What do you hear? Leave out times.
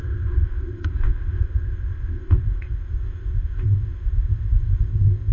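Light rail train standing at a station platform with a steady low hum from its equipment and a few light clicks.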